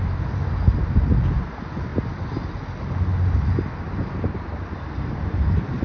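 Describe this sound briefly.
Low road rumble from a moving car, with wind buffeting the microphone, swelling and dipping unevenly.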